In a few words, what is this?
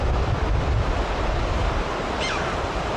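chough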